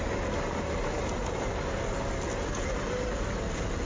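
WPL C24 1/12-scale RC Jeep Wrangler crawling over gravel, its electric motor and gearbox giving a thin whine whose pitch wavers with the throttle. Under it runs a steady rushing noise with a few faint ticks.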